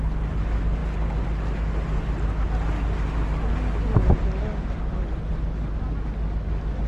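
A boat's engine running steadily, with wind and water noise. A short call from a voice about halfway through.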